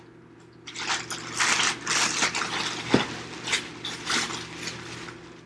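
Paper and cardboard takeout packaging rustling and crinkling as it is handled, for about four and a half seconds, with one sharp click partway through.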